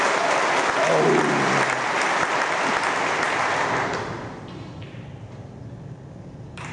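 Audience applauding, with one voice calling out about a second in; the applause dies away about four seconds in. A few light sharp clicks follow near the end.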